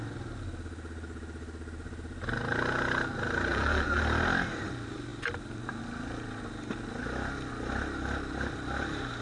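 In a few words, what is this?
ATV engine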